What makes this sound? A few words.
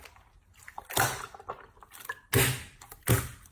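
slime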